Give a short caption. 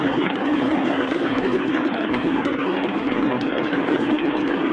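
Steady, loud drone of a vehicle travelling along a highway.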